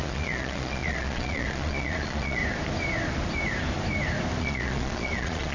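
A songbird repeating one short downslurred whistle about eleven times, roughly two notes a second, stopping near the end; a steady low rumble underneath.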